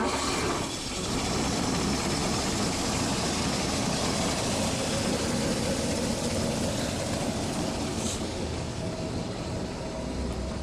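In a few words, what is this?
car engine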